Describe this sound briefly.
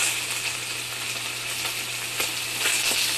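Steady sizzling, crackling hiss like food frying in a pan.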